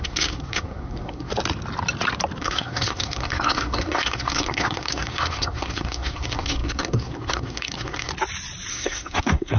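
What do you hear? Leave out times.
Slime being squeezed, folded and pressed by hand, making a dense run of sticky clicks, crackles and pops. The pace and loudness of the clicking change a few times.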